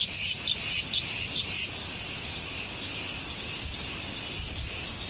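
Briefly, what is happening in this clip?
Field insects chirping.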